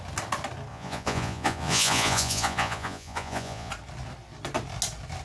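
Two Beyblade Burst spinning tops whirring in a plastic stadium, clacking against each other and the stadium walls in a run of sharp hits. The busiest stretch comes about one and a half seconds in, and the spinning grows quieter in the last second or so.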